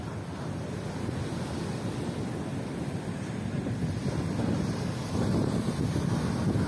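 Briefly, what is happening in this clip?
Sea waves breaking and churning against a concrete seawall, with wind buffeting the microphone.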